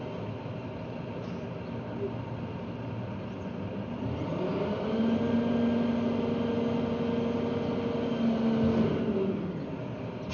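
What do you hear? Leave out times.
International trash truck with a Heil packer body.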